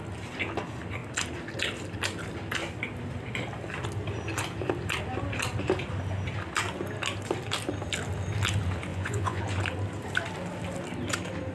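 A person chewing a mouthful of rice and fish, with irregular sharp mouth clicks and smacks, a few a second.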